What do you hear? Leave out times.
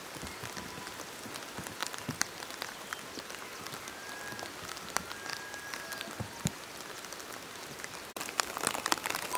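Rain falling.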